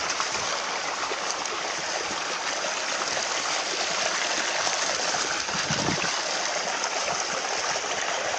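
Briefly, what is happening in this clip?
Water pouring steadily from an inflow pipe into a pond, a constant splashing rush of water.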